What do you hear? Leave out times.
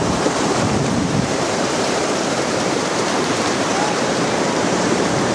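Shallow ocean surf washing and fizzing over sand in a steady hiss, with gusts of wind buffeting the microphone now and then.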